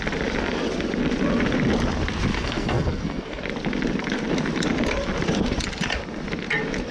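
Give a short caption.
Mountain bike riding over a dirt forest trail: tyres crunching over soil and leaf litter, with frequent short knocks and rattles from the bike over bumps.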